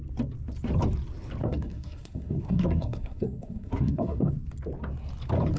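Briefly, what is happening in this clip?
Water slapping against a small fibreglass boat's hull, with irregular knocks and handling noises from a landing net and a rockfish being worked on the deck as it is unhooked.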